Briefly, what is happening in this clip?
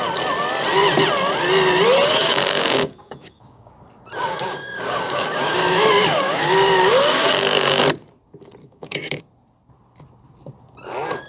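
Cordless drill driving stainless steel screws through an aluminium track rail into a soft aluminium boat gunnel, three separate runs. Each run rises in pitch as the motor spins up and ends in a short louder stretch as the screw goes home.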